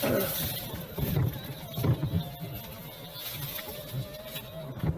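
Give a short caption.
Axial SCX6 1/6-scale RC rock crawler driving over creek-bed stones: irregular knocks and scrapes of the tyres and chassis on rock.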